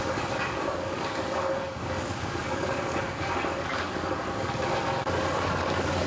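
An engine running steadily, a continuous mechanical hum with a fine rapid pulse, which shifts slightly about four and a half seconds in.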